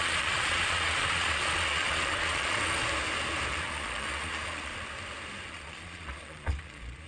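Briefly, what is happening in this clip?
Snowmobile running at speed, its engine mixed with heavy wind rush on the microphone.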